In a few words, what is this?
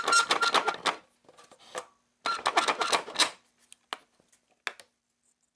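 bar clamp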